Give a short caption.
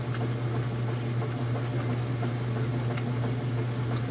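Old top-loading washing machine agitating water in its empty tub: water sloshing and churning over a steady low motor hum.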